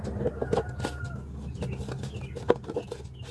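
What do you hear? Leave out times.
Paper cutout being handled, with scattered light taps and rustles over a steady low hum, and a few bird calls in the background.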